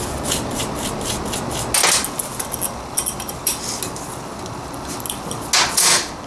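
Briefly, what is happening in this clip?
Hand tools clinking and clattering against a steel work table and the metal body of an old bottle jack as it is being taken apart.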